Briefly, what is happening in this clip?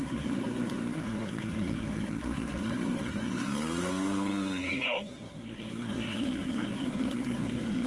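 Turbocharged four-cylinder engine of a 1987 Chrysler Conquest running at a steady idle.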